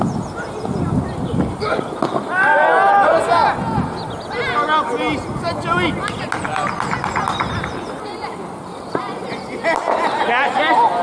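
Indistinct calls from cricket fielders, with a quick run of sharp taps a few seconds apart from them. A single sharp crack of bat hitting ball is the loudest sound, about nine seconds in, with more calls after it.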